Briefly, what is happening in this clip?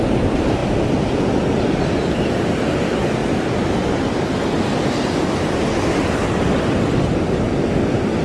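Ocean surf breaking and washing up the beach close by, a steady loud rush, with wind buffeting the microphone.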